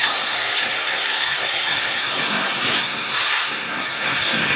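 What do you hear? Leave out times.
Baldwin 2-10-0 steam locomotive drifting in slowly and stopping.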